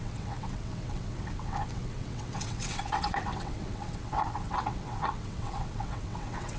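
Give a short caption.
Scattered light clicks and knocks as a plastic instrument enclosure and its metal probe and wires are handled and fitted together, over a steady low hum.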